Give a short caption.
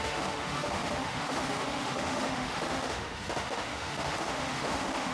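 JR East Utsunomiya Line suburban electric multiple unit passing close by at speed: a rising rush of wheel and rail noise with a steady run of clickety-clack as the wheels cross rail joints.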